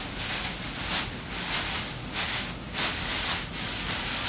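Rustling and scraping from targets and foam blocks being handled and arranged in a target box, in a string of short hissy bursts.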